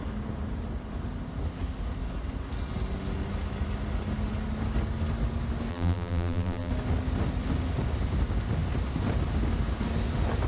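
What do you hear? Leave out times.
BMW M2 Competition's twin-turbo straight-six under load, its pitch rising in stretches as it accelerates through the gears, beneath heavy wind and road rumble.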